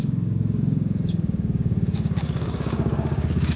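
A small engine runs steadily at idle, a rapid, even putter, with a few light crackles in the later part.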